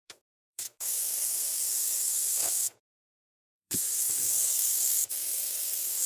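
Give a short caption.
Airbrush spraying paint in bursts as the trigger is pressed and released.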